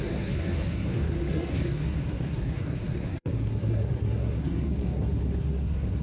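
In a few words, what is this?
traffic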